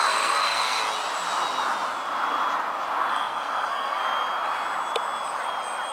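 Radio-controlled Edge aerobatic model plane flying overhead, its motor and propeller giving a rushing sound with a thin high whine that shifts slightly in pitch. A single sharp click about five seconds in.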